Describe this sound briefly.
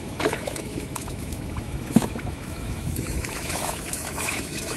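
Hands sloshing and groping through shallow muddy water and pulling at a clump of sedge: water trickling and dribbling, with scattered small splashes and rustling stems.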